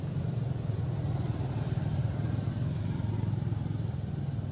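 A motor engine running steadily somewhere off-picture, a continuous low hum with a fast flutter.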